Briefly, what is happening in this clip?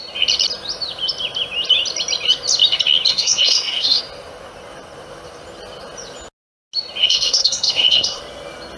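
Vernal hanging parrot calling.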